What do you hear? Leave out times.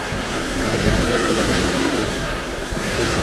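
Baltic Sea waves breaking and washing up the sandy beach.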